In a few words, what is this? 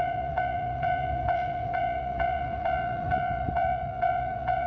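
crossing alarm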